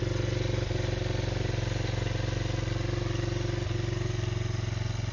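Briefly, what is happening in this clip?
Small single-cylinder air-cooled motorcycle engine idling steadily, with no revving.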